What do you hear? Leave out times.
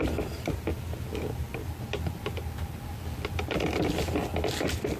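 Light handling noises: a few scattered sharp clicks.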